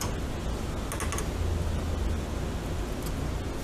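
A few light clicks from a mechanical keyboard switch being pressed, a couple at the start and a small cluster about a second in, over a steady low hum.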